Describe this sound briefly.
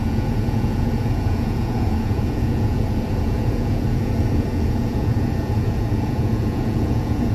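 Combine harvester's engine and machinery running steadily, heard inside the cab while it travels on the road.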